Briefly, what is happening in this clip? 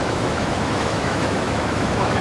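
Steady rush of wind on the microphone and moving water.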